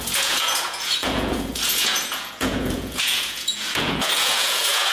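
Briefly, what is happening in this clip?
Sledgehammer striking a tiled wall.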